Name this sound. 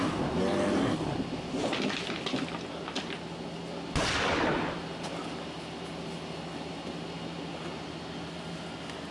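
gunfire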